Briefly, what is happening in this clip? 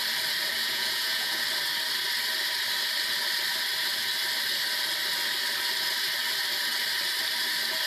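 Tap water running steadily into a bathroom sink close by, a continuous hiss with no breaks.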